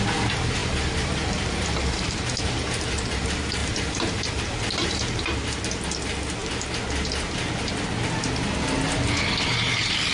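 Breadcrumb-coated chicken drumsticks deep-frying in hot oil in a steel kadai: a steady sizzle with scattered sharp pops and crackles. A louder hiss swells over the last second.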